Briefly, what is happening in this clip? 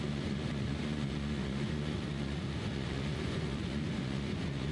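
Steady cabin noise inside a twin-turbofan Embraer E170 airliner on approach to landing: an even, low rumble of engines and airflow with a faint steady hum, unchanging throughout.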